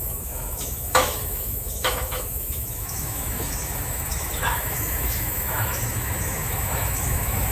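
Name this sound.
carabiner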